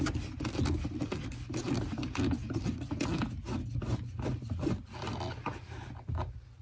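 Phillips screwdriver backing a screw out of a metal washer on the floor cross rail through the carpet: a quick, irregular run of small clicks and scrapes that dies away about six seconds in.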